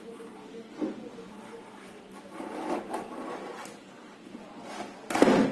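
Clear plastic Ferrero Rocher box handled and slid across a wooden desk: light knocks and rubbing, then a much louder scrape about five seconds in.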